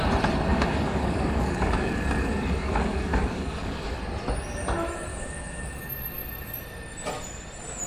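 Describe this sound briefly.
City tram passing close by on street rails, fading in to a heavy rumble of wheels and motor with a thin whine over it.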